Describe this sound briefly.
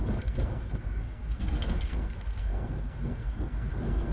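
Car cabin noise while driving: a steady low rumble of engine and tyres on the road, with frequent small rattles and clicks throughout.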